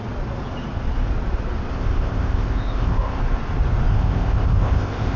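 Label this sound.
traffic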